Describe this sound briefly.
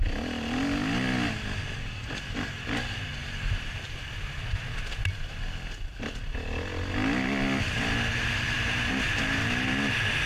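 Husqvarna FE 250 four-stroke single-cylinder dirt-bike engine revving up and backing off again and again as it is ridden over a dirt track, heard from the rider's helmet. A few sharp knocks cut through it.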